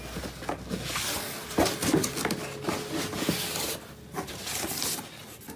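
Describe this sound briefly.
A cardboard box and its inserts and paper leaflets being handled.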